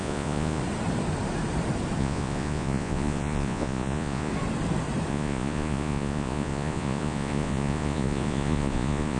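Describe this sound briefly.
A river in flood rushing in spate: a steady, loud noise of churning floodwater.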